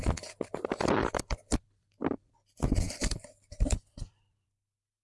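Close handling noise: a quick run of sharp knocks, clicks and rustles for about four seconds, then only a steady low hum.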